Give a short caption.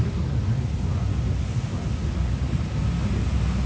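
Wind buffeting the microphone aboard a moving river tour boat, over a steady low rumble of the boat and the hiss of water along the hull.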